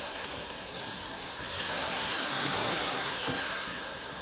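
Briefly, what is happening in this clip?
Small sea waves breaking and washing up a pebble beach.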